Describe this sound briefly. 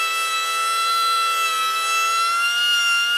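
Table saw motor running with a high, steady whine. Its pitch sags each time the blade bites into the hardwood block and climbs back as the cut frees up, repeated over several passes that cut notches.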